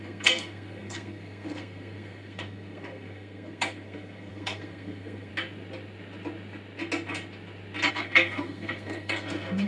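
Irregular clicks, taps and light rattles of hands refitting the lower wheel cover of a Parkside PBS 350 A1 bandsaw and working its fastening knob, with a quicker run of clicks about seven and a half seconds in.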